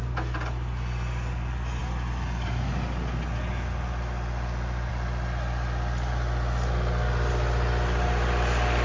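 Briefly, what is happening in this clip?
Kubota tractor's diesel engine running steadily.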